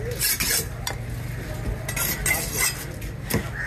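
A knife cutting a fish on a cutting board: three sharp chops, with rasping scraping strokes between them, over a steady low hum.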